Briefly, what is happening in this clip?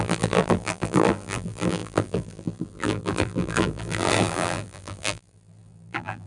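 LEGO Technic plastic beams, frames and pins clicking, knocking and rattling as they are handled and pressed together: irregular sharp clicks and knocks.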